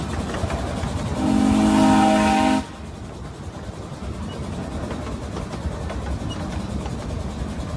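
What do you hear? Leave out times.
Ride-on miniature railway train running steadily along the track.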